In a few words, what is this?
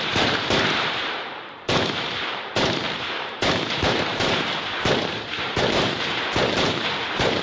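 rifle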